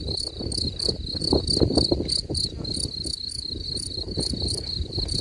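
A male European field cricket (Gryllus campestris) calling from its burrow entrance: a steady, shrill chirp repeated about four times a second, over a low rumble.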